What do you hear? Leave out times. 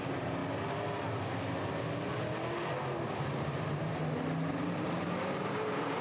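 Dirt late model race cars running flat out on a dirt oval, their V8 engines rising and falling in pitch as the cars pass.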